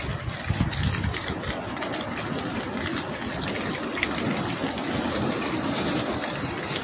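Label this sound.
wind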